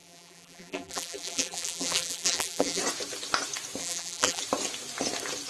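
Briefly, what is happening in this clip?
Meat sizzling in hot oil in an aluminium wok while a steel ladle stirs and scrapes against the pan, with many sharp clicks and pops.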